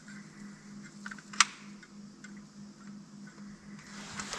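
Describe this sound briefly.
Hand tools clicking and knocking against metal in a truck's front suspension.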